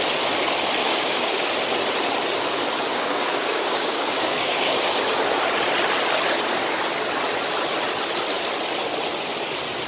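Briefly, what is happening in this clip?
Mountain stream rushing over rocks in small cascades.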